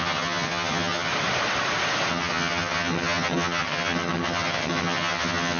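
Sea surf and waves washing under a steady wind. Gusts buffet the microphone with a few low thumps around the middle, the strongest about three seconds in.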